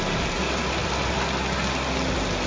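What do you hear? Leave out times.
Heavy tropical downpour pouring steadily, an even hiss of rain on the ground and surfaces, with a low steady hum underneath.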